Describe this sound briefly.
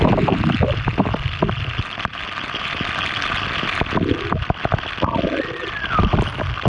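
Shower water spraying onto and around a GoPro Hero 7 Black lying in a bathtub, heard through the camera's own wet microphones as a steady hiss.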